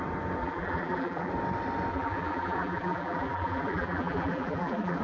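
Motorboat engine droning steadily, slowly growing louder, with a faint thin whine for a couple of seconds in the middle.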